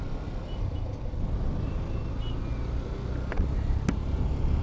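Motorcycle engine running steadily while riding, a low even rumble with road and wind noise. Two sharp clicks about half a second apart come a little past halfway.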